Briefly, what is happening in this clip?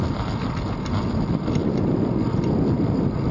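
Wind rushing over the microphone of a handlebar-mounted GoPro Hero 2 on a moving bicycle.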